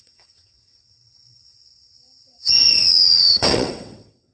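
Whistling Thunder firecracker buried in a sand mound going off: after a near-silent fuse burn, a shrill whistle starts under three seconds in and falls slightly in pitch for about a second, then it ends in a single loud bang.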